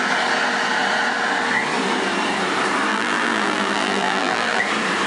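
Bissell multi-cyclonic pet upright vacuum cleaner running loud and steady while vacuuming, with a faint steady hum under the rush of air. Two light ticks come through, about one and a half seconds in and again near the end.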